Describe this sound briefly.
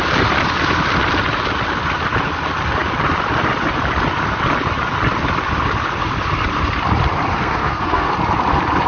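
Steady running noise of a motorbike ride on a road: engine running evenly under road and wind noise.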